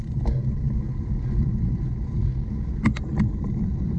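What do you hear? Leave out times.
Steady low rumble of wind buffeting the microphone of a camera carried through a cyclocross race.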